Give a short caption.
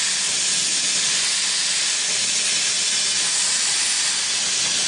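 Steam hissing steadily from a 2-8-2 Mikado steam locomotive, heard from inside its cab.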